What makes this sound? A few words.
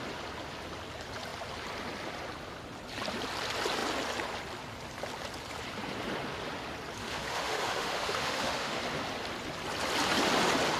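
waves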